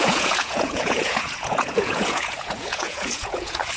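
A dog splashing in shallow pond water: a run of irregular splashes and sloshes that thin out near the end.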